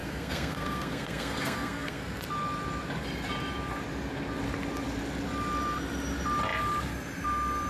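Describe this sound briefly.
A compact wheel loader's diesel engine runs steadily as it works.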